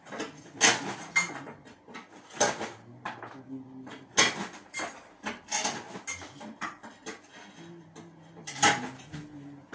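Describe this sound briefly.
Irregular clinks, knocks and scrapes of tools and building materials being handled at floor level during bathroom renovation work.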